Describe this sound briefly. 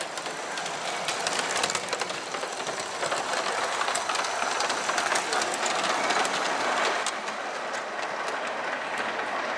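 Large-scale model steam train running on brass garden-railway track, its wheels clicking steadily over the rail joints. The sound changes abruptly a few times.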